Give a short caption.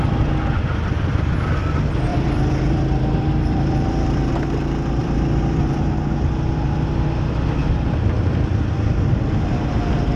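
Go-kart engine running steadily at speed, heard from on board the kart.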